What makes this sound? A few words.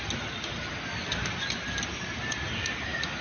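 hands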